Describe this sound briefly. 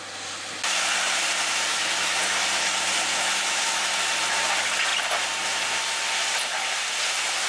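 Loram shoulder ballast cleaner working along the track: its power units run with a steady hum under the noise of the digging wheels churning and dumping ballast.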